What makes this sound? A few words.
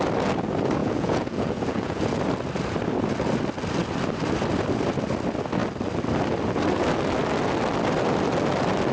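wind noise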